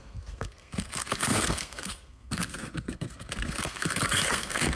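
Cardboard box being opened by hand: flaps pulled apart and clear packing tape torn, with crinkling and rustling. The loudest tear comes about one and a half seconds in, with a brief lull just after two seconds.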